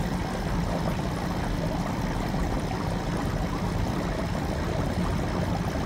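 Aquarium filter running: a steady wash of moving water over a constant low hum.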